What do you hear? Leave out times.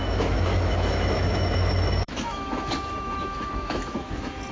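Passenger train running on jointed track, heard from aboard: steady rumble with the clickety-clack of wheels over rail joints.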